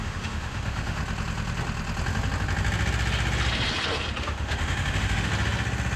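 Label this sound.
engine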